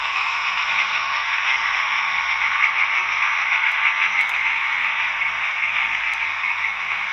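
H0-scale model train, a small diesel locomotive pulling freight cars, running along the track: a steady whirring rush of the motor and the wheels rolling on the rails.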